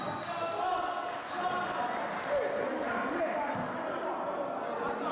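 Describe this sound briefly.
Spectators and players calling out and shouting over a live basketball game in a large gym, with a basketball bouncing on the hardwood court at times.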